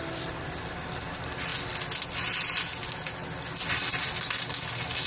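Stuffed shiitake mushrooms sizzling in oil in a frying pan, the sizzle growing louder and more crackly from about one and a half seconds in as they are turned over.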